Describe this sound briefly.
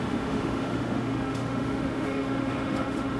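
Steady drone of heavy machinery with a constant hum, and a few faint clicks. It comes from the lifting operation, most likely the ship's crane machinery holding the suspended rail car.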